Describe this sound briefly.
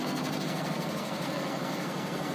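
Volvo Penta MD2010 two-cylinder marine diesel running steadily.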